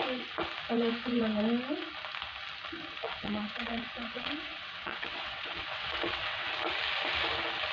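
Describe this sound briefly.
Diced carrot, onion and green capsicum sizzling in hot oil in a pan while a wooden spatula stirs and scrapes them. A steady sizzle runs under frequent short scrapes and knocks of the spatula against the pan.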